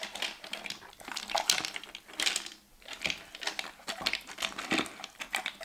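A dog eating dry kibble from a ridged slow-feeder bowl: rapid, irregular clicking and rattling as the kibble is nosed around the bowl's ridges, with crunching. The ridges make the dog eat much slower.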